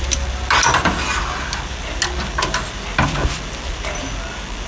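Torque wrench on cylinder head bolts clicking as a bolt is pulled up to its final 75 Nm tightening. A few sharp, irregular metallic clicks, the loudest a double click about a second in.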